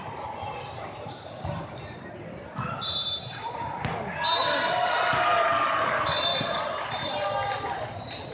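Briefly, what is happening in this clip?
Indoor volleyball rally in a large hall: the ball being struck, sneakers squeaking on the sport-court floor, and players calling out over a steady hum of voices from the surrounding courts.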